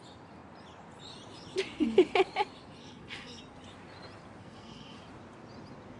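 Small birds chirping faintly in the background, scattered high chirps throughout. About one and a half seconds in, a brief burst of a person's voice in four quick pulses stands out as the loudest sound.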